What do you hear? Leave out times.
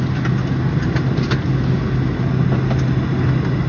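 Steady cabin hum of a parked Boeing 737-900 airliner, with a strong low tone, and light clicks and knocks scattered through it.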